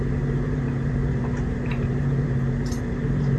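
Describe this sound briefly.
Steady low mechanical hum that swells and fades slowly and regularly, with a couple of faint clicks of small wooden planks being set down.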